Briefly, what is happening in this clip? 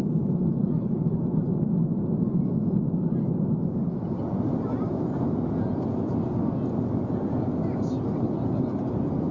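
Steady cabin roar of an Airbus A330-300 airliner in flight, the engine and airflow noise heard from inside the passenger cabin.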